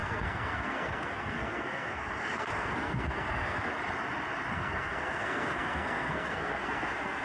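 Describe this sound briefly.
Small lake waves washing onto the shore in a steady rush, with a few light ticks here and there.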